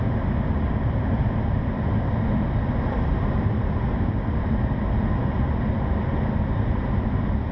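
Steady rush of airflow around the cockpit of an IS-28B2 two-seat glider in flight, a loud, even wind noise with a heavy low rumble.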